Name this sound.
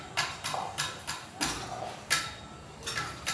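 tapping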